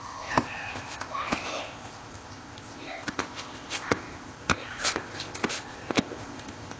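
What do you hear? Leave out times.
A basketball bouncing and being dribbled on an outdoor asphalt court, with sharp, irregular bounces and the thud of shots throughout.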